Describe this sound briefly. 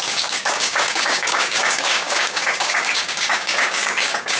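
Applause.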